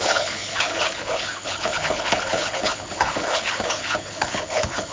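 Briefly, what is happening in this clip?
A spatula scraping and stirring eggs around a non-stick frying pan in hot oil: irregular scrapes and rubs over a low sizzle as the eggs scramble.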